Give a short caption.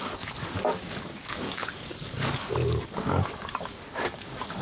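Pigs grunting and feeding: short, low grunts at irregular intervals.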